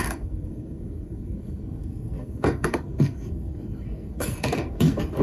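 Hands handling flannel fabric and plastic sewing clips: a short rustle right at the start, then a few faint clicks and rustles in the second half.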